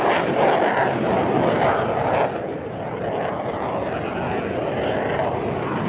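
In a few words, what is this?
jet engine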